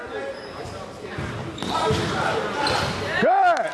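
Gym hubbub of voices with a basketball bouncing on a hardwood court, then a loud, drawn-out shout whose pitch rises and falls near the end.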